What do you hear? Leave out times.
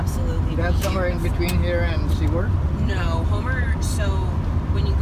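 A woman talking over the steady low rumble of road and engine noise inside a moving Chevrolet van's cabin.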